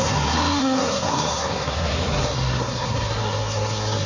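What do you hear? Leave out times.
Kubota DC70 combine harvester's diesel engine running hard under load as the tracked machine works through soft, sinking mud.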